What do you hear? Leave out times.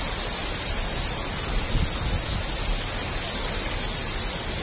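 Heavy cyclone rain falling steadily on paving and buildings, a constant hiss.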